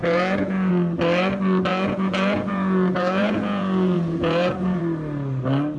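Subaru WRX flat-four engine revved repeatedly while parked, heard through its aftermarket quad-tip exhaust: a quick series of throttle blips, the note rising and falling, settling lower near the end.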